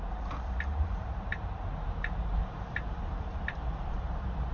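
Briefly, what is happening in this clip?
Steady low road and engine rumble of a car driving through city traffic.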